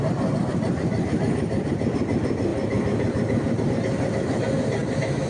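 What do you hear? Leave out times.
YDM-4 metre-gauge diesel locomotive idling at a standstill: a loud, steady engine drone with a faint whine above it.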